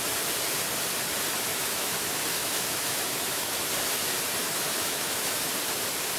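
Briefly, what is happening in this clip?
Mountain waterfall, two strands of water pouring down a rock face into a pool, making a loud steady rush.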